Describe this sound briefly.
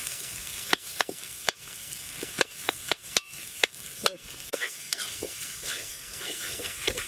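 Food being stirred in a hot pan of oil: repeated scraping and knocking strokes of the stirring utensil against the pan over a sizzle.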